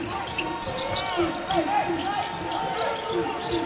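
Basketball being dribbled on a hardwood court during live play, repeated short bounces under the general sound of the arena, with scattered players' and crowd voices.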